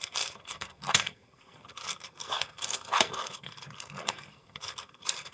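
Gigaminx, a five-layer dodecahedral twisty puzzle, being turned by hand: faint, quick, irregular clicks and scraping of plastic layers as they are twisted in rapid succession.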